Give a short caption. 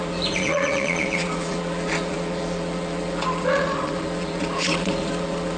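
A steady electrical hum.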